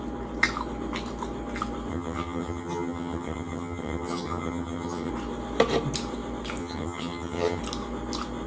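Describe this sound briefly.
A man chewing pizza toppings picked off with his fingers, with scattered small clicks over a steady low hum.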